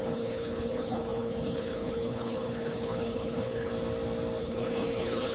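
A steady hum with one constant tone, unchanging throughout.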